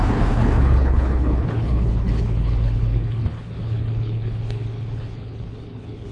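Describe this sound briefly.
Street traffic.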